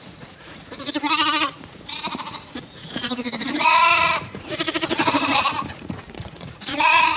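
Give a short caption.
Zwartbles lambs bleating, a run of separate calls with a few fainter ones between, some of them quavering.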